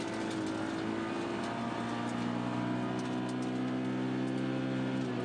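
Suzuki Swift rally car's engine heard from inside the cabin, pulling hard in gear with its pitch slowly rising, then falling sharply near the end as the revs drop.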